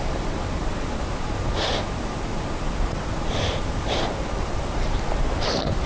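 A person's short breaths close to the microphone, about five of them, the last two close together near the end, over faint background hiss.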